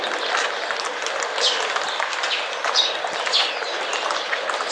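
Steady rain hiss with small birds giving several short chirps that fall in pitch, about a second apart, and the faint steps of a walker.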